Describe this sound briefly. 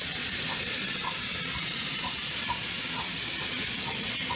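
Steady loud hiss of steam blowing off from a miniature live-steam locomotive.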